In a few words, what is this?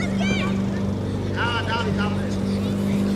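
children shouting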